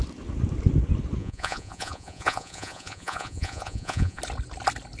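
Water lapping and trickling against the aluminium hull of an anchored tinny in a running tide. A low rumble at first gives way, about one and a half seconds in, to a rapid, irregular patter of small slaps and splashes.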